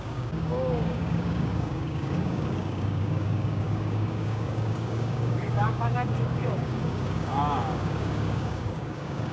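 Auto-rickshaw engine running, heard from inside its open passenger cabin while riding through traffic: a steady low hum whose pitch steps down about two and a half seconds in and then holds.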